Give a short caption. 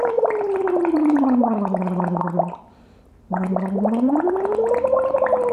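A woman humming through a drinking straw into a glass of water, so the hum comes out as bubbling, in a lax vox (semi-occluded vocal tract) voice exercise with pitch glides.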